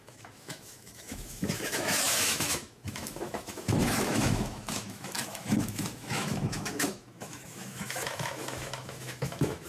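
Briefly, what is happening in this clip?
A cardboard shipping case being opened and unpacked by hand: packing tape tearing with rasping swishes, cardboard rustling and scraping, and sealed boxes knocking as they are set down.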